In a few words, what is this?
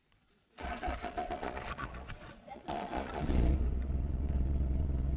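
engine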